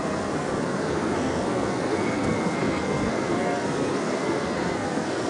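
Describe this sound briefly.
Sea surf breaking and washing up a sandy beach, a steady rushing noise that never lets up.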